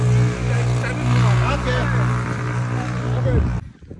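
A loud, steady low hum from an engine or motor, with people's voices chattering over it; it cuts off suddenly near the end.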